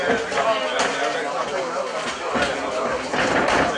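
Indistinct voices of onlookers and cornermen around a fight cage, with a few sharp knocks. The loudest knock comes near the end.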